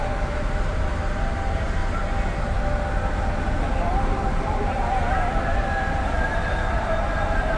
Beyoğlu, Turkey - Antrepo. Walk to roof
Climb up a metal staircase to the roof of this harbour warehouse. Sounds of mosques, seagulls, ships.
recorded binaurally - DPA mics, DAT tape.